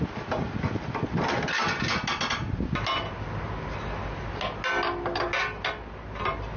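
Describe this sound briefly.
Steel spanner clinking and clicking against the bolts of a motorcycle's rear end as they are undone.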